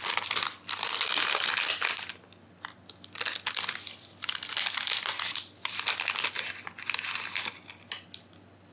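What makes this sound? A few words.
snack wrapper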